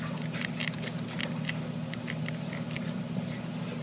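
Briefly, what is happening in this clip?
Campbell's dwarf hamsters nibbling a millet spray.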